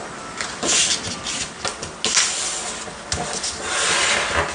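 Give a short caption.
A sheet of origami paper being folded by hand: crisp paper rustles and many light ticks as it is handled, with a few longer sliding rustles as the creases are pressed flat against the table.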